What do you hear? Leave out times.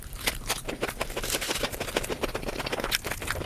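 Close-miked eating sounds: wet chewing, lip smacks and mouth clicks, coming in quick irregular bursts.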